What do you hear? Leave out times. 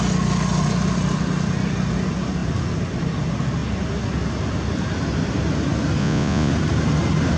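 Steady rumble of motor vehicle engine noise.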